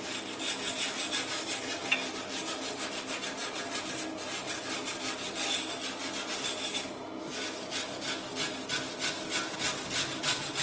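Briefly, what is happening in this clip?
Old paint being scraped by hand off a steel chair frame: a steady rasping of quick strokes.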